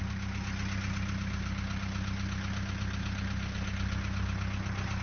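Fishing boat's engine idling steadily, running on a newly fitted battery.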